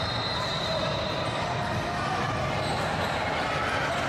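Steady din of a busy volleyball gym: many voices and play from around the hall, echoing in a large room.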